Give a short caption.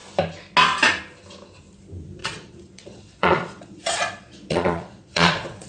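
Stainless steel plate clattering as it is handled and set down: a string of sharp metallic knocks and rattles.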